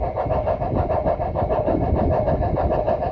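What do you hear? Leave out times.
Large-scale model Climax geared steam locomotive running on garden track, its electric drive and gears making a steady whirring with a fast, fine flutter as the train rolls past.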